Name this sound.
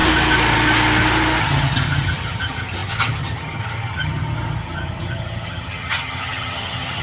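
tractor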